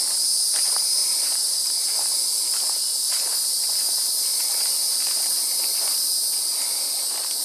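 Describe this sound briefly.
Footsteps on dry leaf litter along a dirt trail, at a walking pace, over a steady high-pitched chorus of insects.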